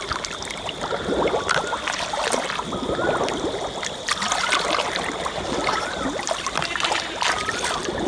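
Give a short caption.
Shallow paddy water sloshing and splashing as hands grope through it, with scattered sharp clicks and knocks. A steady high insect drone runs underneath.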